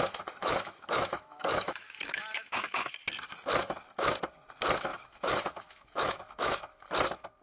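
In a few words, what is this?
airsoft gun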